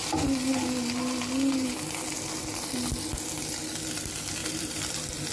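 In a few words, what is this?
frying food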